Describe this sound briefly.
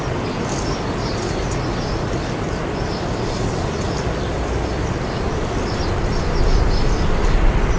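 Ambient outdoor sound.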